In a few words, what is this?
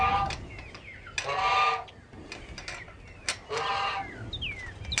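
poultry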